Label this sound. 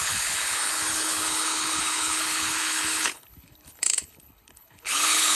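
cordless drill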